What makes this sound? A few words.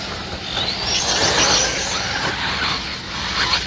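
RC car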